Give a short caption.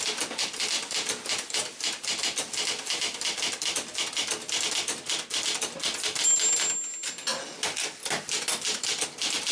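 1982 Brother Accord 10 (JP7) portable manual typewriter being typed on steadily, a fast run of key strikes clacking.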